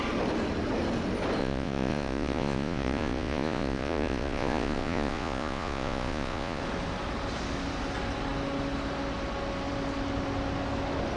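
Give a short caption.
Siren of a police van: one slow sweep down and back up.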